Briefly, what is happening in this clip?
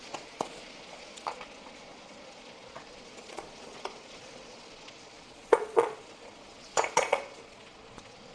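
Fritters deep-frying in hot oil with a steady sizzle, while a metal utensil stirs and knocks against the pan a number of times.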